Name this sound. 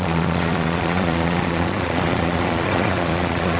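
tractor engine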